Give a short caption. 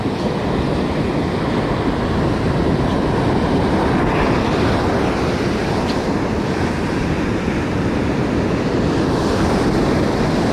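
Ocean surf breaking on a sandy beach, waves rushing up the shore and washing back.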